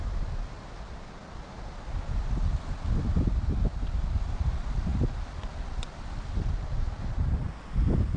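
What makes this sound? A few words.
wind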